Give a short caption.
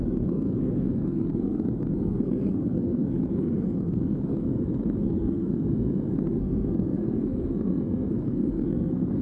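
Steady, even cabin noise of an airliner in flight, a constant deep rush heard from a window seat.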